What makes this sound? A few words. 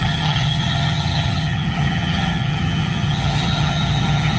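tractor engine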